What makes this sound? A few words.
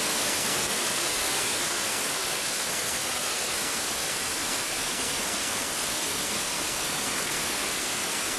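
static noise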